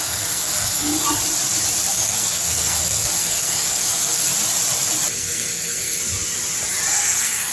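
Ground pork frying in a wok, a steady sizzling hiss that eases slightly about four and a half seconds in.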